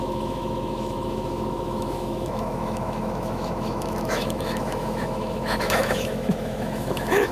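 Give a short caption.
Steady drone of a generator powering a bright work light, a hum made of several steady tones.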